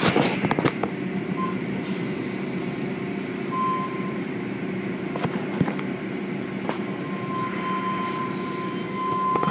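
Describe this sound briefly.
Automatic tunnel car wash running, heard from inside a car going through it.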